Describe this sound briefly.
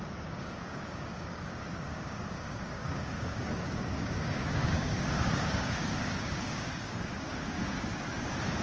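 Tsunami floodwater rushing through a street and surf breaking, with wind buffeting the microphone.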